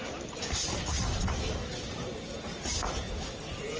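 Boxing gloves landing punches: sharp thuds, one under a second in, a quick flurry about a second later and another near three seconds, over shouting in the background.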